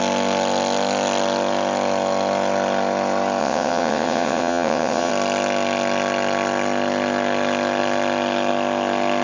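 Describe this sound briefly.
Polaris Ranger side-by-side's engine running at steady, unbroken revs while its tall mud tires churn through deep mud and water.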